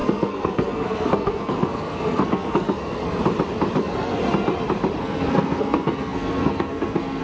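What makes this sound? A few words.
train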